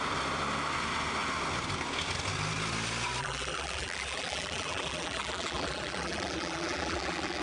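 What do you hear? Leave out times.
Tractor engine running steadily.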